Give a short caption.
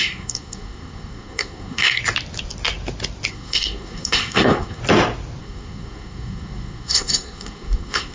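Handling of a small gold-coloured ornamental trinket box and a small plastic vial of glitter: scattered clicks, taps and light scrapes as the box is opened and the vial is lifted out.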